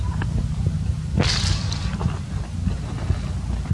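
A single sharp crack or snap about one and a half seconds in, the loudest sound, with a few faint clicks over a low steady rumble.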